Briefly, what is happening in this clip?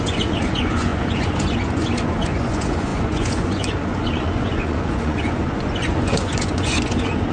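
Plastic candy wrappers crinkling and rustling in the hands as they are handled and torn open, as many small crackles over a steady low hum, with faint high chirps in the background.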